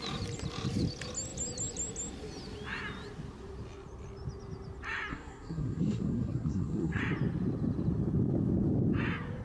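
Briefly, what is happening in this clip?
Open-air moorland sound: small birds singing in quick, high, repeated trills.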